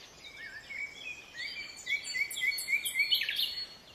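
Tropical forest birds singing: scattered chirps, then a run of short rising notes at about four a second with other calls over it, the calls loudest a little before three and a half seconds in.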